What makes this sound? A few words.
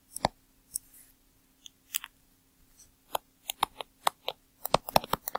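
stylus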